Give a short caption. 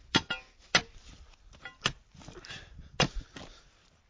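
A hand hammer striking again and again.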